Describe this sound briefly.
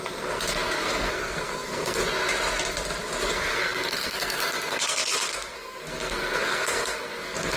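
Electric hand mixer running steadily, its beaters churning thick dough and knocking against a stainless steel bowl.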